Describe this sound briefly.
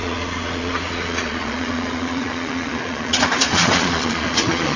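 JCB tracked excavator's diesel engine running steadily.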